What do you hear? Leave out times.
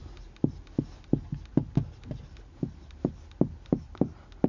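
Marker pen writing on a whiteboard.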